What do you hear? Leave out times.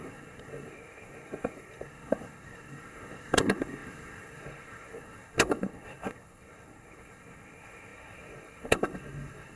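Steady rush of airflow over a camera microphone during a tandem paraglider flight, broken by a few sharp pops and knocks, three of them louder than the rest.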